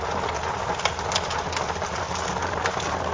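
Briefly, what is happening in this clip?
Wood fire crackling in a fireplace: a steady hiss with frequent, irregular sharp pops and snaps.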